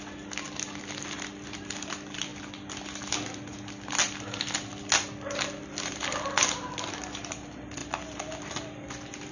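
Thin clear plastic bag crinkling as hands work it open and pull out small parts, in irregular crackles, the loudest about four, five and six and a half seconds in.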